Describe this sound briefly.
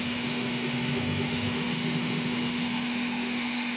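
Electric pumps of a running reverse-osmosis water plant, a steady hum with a constant tone over an even whirring hiss.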